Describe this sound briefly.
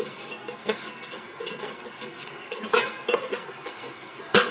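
Wooden spatula scraping and knocking on a steel plate and an electric cooker's metal pot as chopped okra is pushed in and stirred with frying onions and spices. The knocks are irregular.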